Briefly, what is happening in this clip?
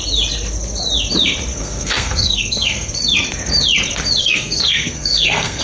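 Small birds chirping.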